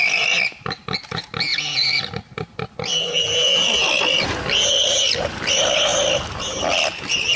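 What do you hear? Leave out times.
Warthog squealing in distress as a leopard holds it.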